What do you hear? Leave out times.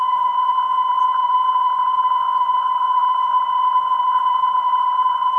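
Television test-card tone: a single steady, unbroken high-pitched beep broadcast with the UEIT test card after sign-off, over a light hiss.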